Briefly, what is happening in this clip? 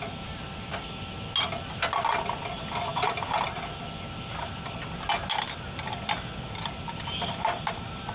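Scattered clinks and clicks of metal and glass as a small glass-globed lantern is handled, fitted together and set down on a metal mesh camp table.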